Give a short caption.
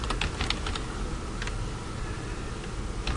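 Typing on a computer keyboard.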